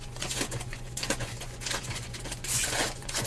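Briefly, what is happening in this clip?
Paper trading-card pack wrapper crinkling and tearing as it is handled and opened by hand, in irregular crackles.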